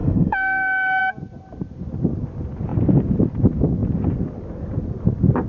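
An air horn sounds one short, steady blast about half a second in, lasting under a second; at a sailing race this is a signal in the starting sequence. Voices talk before and after it.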